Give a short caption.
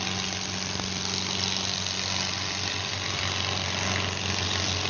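Diesel tractor engines running steadily at a constant pitch.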